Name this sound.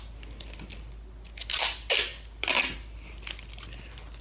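tape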